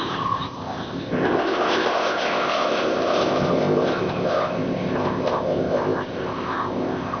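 Fighter jet passing low and fast near the speed of sound, its roar jumping louder about one and a half seconds in and holding loud as it flies off.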